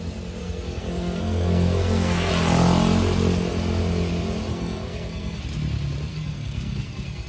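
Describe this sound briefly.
Mash 400 motorcycle's single-cylinder engine running.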